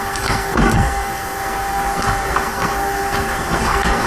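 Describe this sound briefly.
Computer mouse clicking now and then while the eraser is dragged across the canvas, a few sharper clicks among softer handling ticks, over a steady faint electrical hum.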